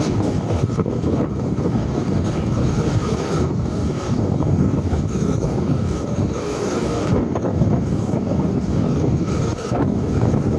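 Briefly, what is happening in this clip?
Mumbai suburban local electric train running along the track, heard from inside the coach: a steady loud rumble of wheels on rail with a thin, constant high tone over it.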